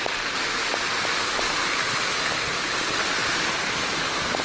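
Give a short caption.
Small waterfalls pouring off rock ledges and splashing onto rock and into a shallow pool: a steady rushing splash of falling water.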